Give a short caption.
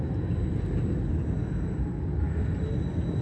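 Green city tram running on street rails close by.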